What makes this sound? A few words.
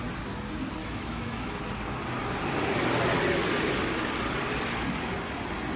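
bus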